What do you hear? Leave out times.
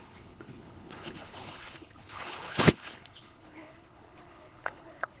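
Soft lapping and handling noise at the water's edge.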